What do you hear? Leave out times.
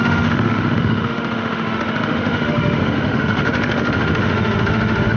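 Single-cylinder diesel engine of a two-wheeled walking tractor running steadily under load as it pulls a trailer of rice sacks through a muddy rice field, the loudness edging up through the first two-thirds.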